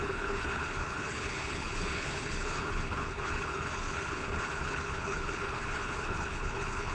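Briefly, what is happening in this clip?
Motorcycle riding at a steady cruise, heard from the rider's helmet.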